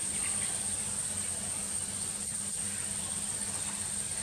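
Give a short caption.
Rural pond-side ambience: a steady high-pitched insect drone over a low steady hum.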